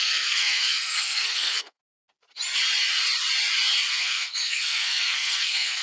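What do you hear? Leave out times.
DeWalt brushless cordless drill spinning a round pad against a wooden knife handle.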